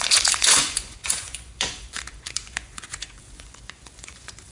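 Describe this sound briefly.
Thin plastic packaging crinkling and tearing in long bursts as a block of soft modelling clay is unwrapped.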